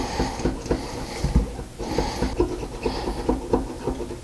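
Kitchen Classics sink-mounted soap dispenser pump pressed again and again, making soft, quick, evenly spaced clicks. The pump is being primed, drawing soap little by little up the extension tube to the check valve.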